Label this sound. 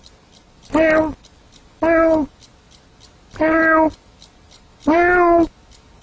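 cat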